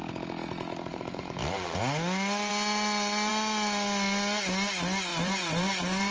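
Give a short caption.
Two-stroke gas chainsaw cutting into a red oak trunk.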